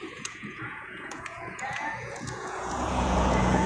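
A car passing close by on the road, its engine hum and tyre noise growing louder over the last couple of seconds.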